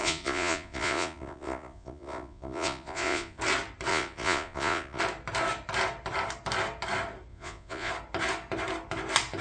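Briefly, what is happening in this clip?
Plastic card squeegee rubbing over a vinyl decal and its transfer tape on a truck tailgate.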